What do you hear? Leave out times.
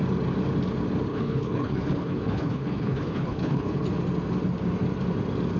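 Twin Perkins 145 hp diesel engines idling, a steady low hum with a few even tones, heard from inside the wheelhouse.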